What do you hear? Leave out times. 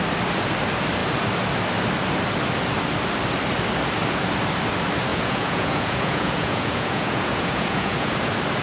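Whitewater river rapids rushing steadily around boulders.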